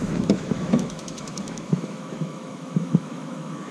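Soft, irregular low knocks on a 3 Waters Big Fish 120 fishing kayak, with a short run of rapid, evenly spaced clicks about a second in.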